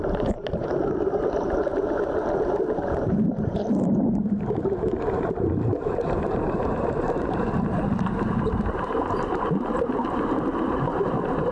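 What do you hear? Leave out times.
Muffled underwater noise of a swimming pool heard by a submerged camera: a steady rushing and gurgling of water and bubbles, with a few sharp clicks now and then.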